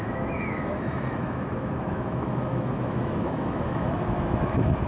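Outdoor city ambience: a steady hum of distant traffic, with a few low thumps near the end.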